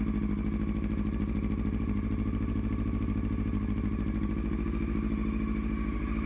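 Yamaha R1's carbureted inline-four idling steadily through a Yoshimura exhaust, warming up after a cold start.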